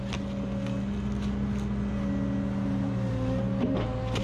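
A heavy diesel engine of the land-clearing machinery runs steadily under load, with a few sharp knocks and cracks of brush or wood, the loudest near the end.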